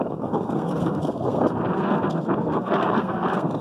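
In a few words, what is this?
measuring wheel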